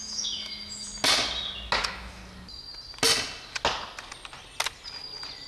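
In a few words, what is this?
airgun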